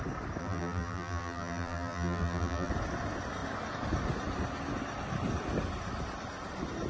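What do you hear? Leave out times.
Scania truck engine running with a deep, steady rumble.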